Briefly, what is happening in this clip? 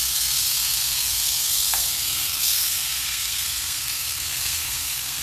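Flour-dredged chicken breasts frying in butter in a nonstick pan.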